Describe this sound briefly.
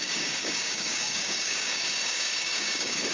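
Freight trains rolling across steel bridges: a continuous hiss of wheels on rail with a faint high squeal, broken by irregular low thumps as the cars pass.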